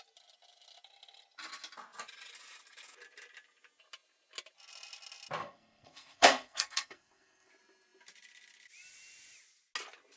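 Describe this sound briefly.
Metal parts of a homemade angle-grinder belt-sander attachment being handled and fitted: scattered clicks and clinks.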